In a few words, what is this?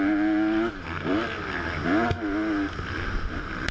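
dirt bike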